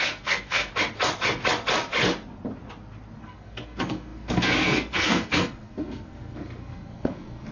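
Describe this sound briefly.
Socket ratchet clicking as the Allen bolts holding a scooter's rear rack are tightened down.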